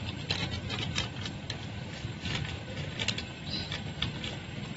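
Coconut-milk vegetable stew simmering in a wok, with faint irregular bubbling pops and clicks.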